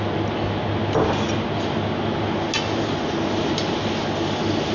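Metal spatula clinking against a bowl and the steel counter while a fish fillet is plated: a dull knock a little over half a second in, then two sharper clinks about two and a half and three and a half seconds in, over a steady ventilation hum.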